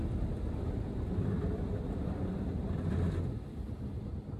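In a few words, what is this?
car wash machine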